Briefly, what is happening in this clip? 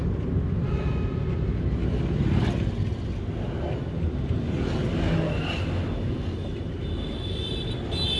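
Cabin sound of a Maruti Suzuki WagonR on a test drive: steady engine and road rumble. A few brief higher-pitched tones sit over it.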